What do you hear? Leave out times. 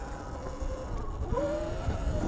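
Electric off-road vehicle motor whining.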